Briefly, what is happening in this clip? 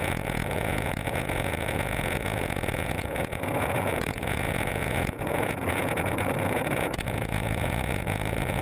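Skateboard wheels rolling on asphalt, a steady loud rumble heard through a board-mounted action camera, with wind on the microphone and faint clicks over bumps in the road.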